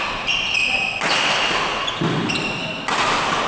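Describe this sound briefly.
Badminton rally.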